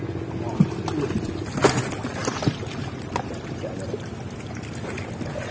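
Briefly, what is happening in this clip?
Indistinct voices of people working, over water splashing and trickling in a shallow pond.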